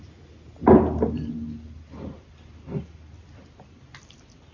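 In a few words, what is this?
bowl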